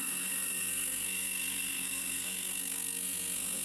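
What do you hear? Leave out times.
Large scale RC model helicopter in a low hover: steady rotor noise with a high, even whine from the drive, the pitch holding constant throughout.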